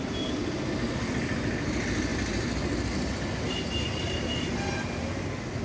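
Steady outdoor traffic noise: an even rumble and hiss of passing vehicles, with a few brief high tones about three and a half seconds in.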